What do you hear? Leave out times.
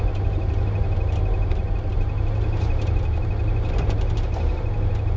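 Suzuki Jimny Katana's F10A four-cylinder engine running steadily through a 4-into-1 header exhaust while driving over a rough trail, under a heavy low rumble, with a few short knocks from the vehicle over bumps.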